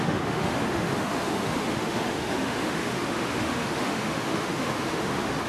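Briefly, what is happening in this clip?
Fast mountain creek rushing over rocks: a steady, unchanging rush of whitewater.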